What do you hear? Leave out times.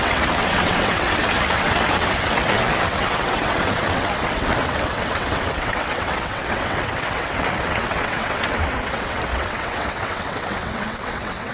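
Steady rain falling on the plastic sheeting of a makeshift shelter.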